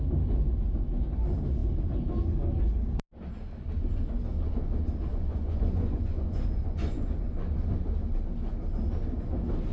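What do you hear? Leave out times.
White Pass & Yukon Route passenger coach rolling along the narrow-gauge track.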